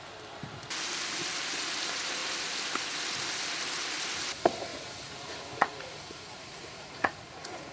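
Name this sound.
frying food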